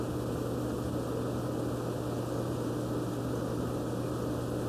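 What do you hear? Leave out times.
Steady hum of an aquarium pump, a constant low tone under an even hiss with no change.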